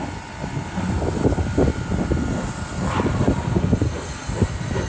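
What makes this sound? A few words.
steam locomotive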